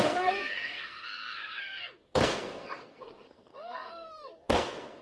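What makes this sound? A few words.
firework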